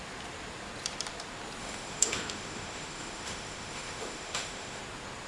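Scattered light clicks and taps from a fishing rod being handled, about seven in all at uneven spacing, the loudest a little under two and a half seconds in.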